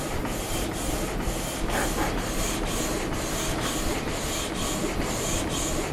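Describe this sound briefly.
Canon PIXMA TS8320 inkjet printer printing a photo.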